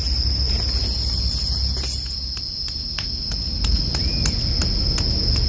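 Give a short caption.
Steady, high-pitched insect drone.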